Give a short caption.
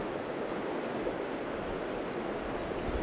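Fast, shallow river riffle rushing over stones: a steady wash of water noise.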